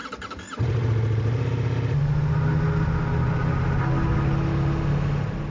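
Ducati Multistrada V4S motorcycle's V4 engine on its stock exhaust being started: a brief crank, then it catches just under half a second in and runs at a steady idle.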